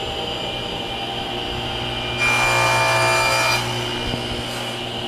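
Table saw running steadily, its blade slicing through a half-inch wooden dowel on a crosscut sled for about a second and a half in the middle, where the sound grows louder and harsher, then back to the free-running blade.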